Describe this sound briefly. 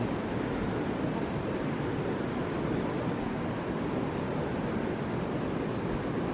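Tinago Falls' water rushing steadily, an even hiss with no breaks.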